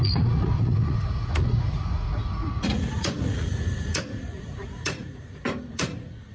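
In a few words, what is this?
hammer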